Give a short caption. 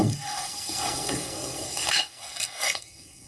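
Buckwheat pancake frying in oil in a nonstick pan: a soft sizzle, broken by sharp clicks and scrapes of a utensil against the pan.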